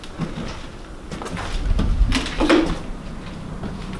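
Scattered clicks and knocks, with a heavier thud a little over two seconds in and a sharp click near the end.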